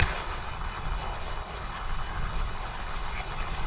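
A single sharp click of a 7 iron striking a golf ball, a clean strike, about a quarter of a second in. A low steady rumble follows.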